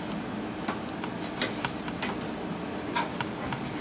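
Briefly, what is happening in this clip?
Scattered light plastic clicks and taps as an electrical harness connector is handled and pushed onto the top of a fuel pump module, at irregular times.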